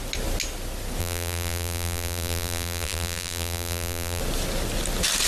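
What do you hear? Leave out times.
Rotten wood being broken and torn off a dead branch to get at the sound core.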